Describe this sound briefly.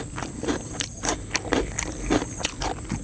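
Close-up chewing: a person chewing and crunching mouthfuls of koi khom with raw vegetables, a run of irregular wet clicks and crisp crunches.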